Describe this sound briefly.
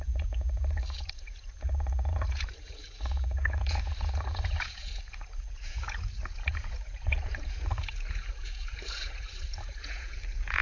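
Muffled underwater sound heard through a GoPro's waterproof housing: a low rumble with knocks and clicks as the camera moves through river water.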